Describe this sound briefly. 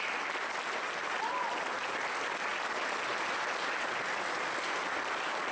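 Audience applauding steadily, with a few short cheers heard over the clapping.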